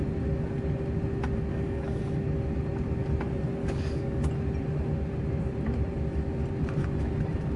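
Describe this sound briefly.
Cabin noise of an Airbus A320 taxiing after landing: a steady rumble of the idling engines and the rolling airframe, with a steady hum throughout and a few faint clicks.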